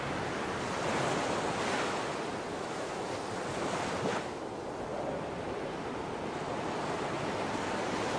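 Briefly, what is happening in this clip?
Strong tropical wind with small waves washing onto a sandy beach, in a continuous rush.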